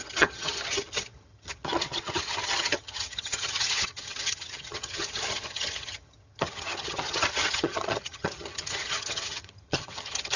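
Card-pack wrappers crinkling as packs of trading cards are lifted out of a box and handled, in bursts broken by a few short pauses.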